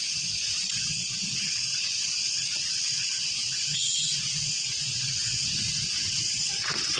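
Steady, high-pitched chorus of insects, with a single sharp click about half a second in and a short hiss about halfway through.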